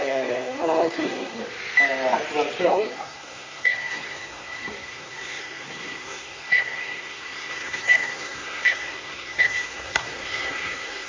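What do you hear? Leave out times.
Short, high beeps at irregular intervals, about eight of them, from a lap-counting system as radio-controlled touring cars cross the timing line, over the faint high whine of the cars' electric motors rising and falling as they pass.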